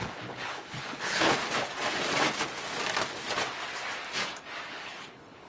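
Used shoes being handled and set down on a pile of shoes: irregular rustling and soft knocks, dropping to a quieter spell about five seconds in, then a sharp tap near the end.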